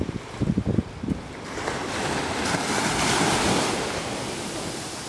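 Wind buffeting the microphone for about the first second and a half, then a small wave breaking on the sand and washing up the beach: a rush that swells to its loudest near the middle and slowly fades.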